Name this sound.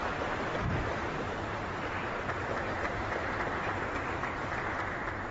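applause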